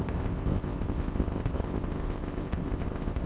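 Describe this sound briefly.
KTM Duke 390 single-cylinder motorcycle ridden at highway speed: a steady rush of engine and wind noise.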